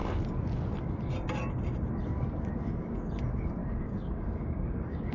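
Tin snips cutting the sheet-steel front brake dust shield: a few separate sharp metallic snips and clinks spread over several seconds, over a steady low background noise.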